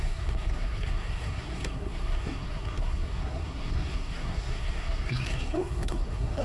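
Steady low wind rumble on the microphone, with water noise around a kayak and a few sharp clicks in the last couple of seconds.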